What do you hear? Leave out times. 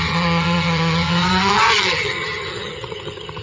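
Stihl 500i fuel-injected two-stroke chainsaw with a Westcoast Saws Barkbox aftermarket muffler cutting through a log near full throttle, its pitch sagging and recovering as the chain loads in the cut.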